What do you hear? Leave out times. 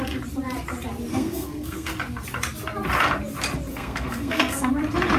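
Indistinct chatter of children's voices, with scattered light knocks and rustles and a steady low hum.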